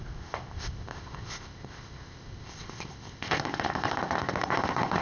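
A small cardboard lighter box being handled, with a few light clicks. From about three seconds in comes fast, even scratching on the box's surface, many strokes a second.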